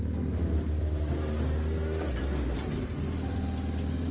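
Hayabusa inline-four motorcycle engine in a Japanese mini truck, running steadily at idle, its note shifting about two seconds in.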